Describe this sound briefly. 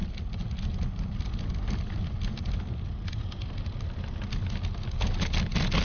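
Ride noise from a bicycle-mounted camera.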